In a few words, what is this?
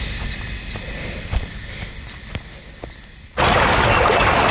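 river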